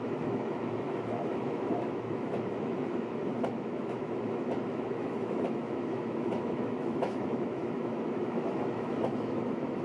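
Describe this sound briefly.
Seibu 20000 series electric train's motor car running at speed, heard from inside the car: a steady rumble of wheels on rail with a few faint clicks from the track.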